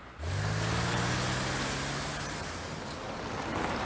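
Car engine pulling away and driving on, a steady low engine note with road noise that starts abruptly about half a second in.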